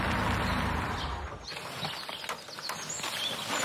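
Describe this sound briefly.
Classic air-cooled Porsche coupe's engine running steadily as the car rolls in.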